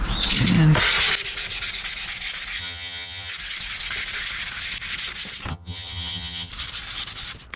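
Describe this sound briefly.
Wet sanding of an Axis ART carbon hydrofoil wing with 360-grit wet-and-dry sandpaper on a sanding block: a hissy rubbing in repeated back-and-forth strokes with short breaks between them. This is the coarse first stage that strips the factory paint off the wing's surface.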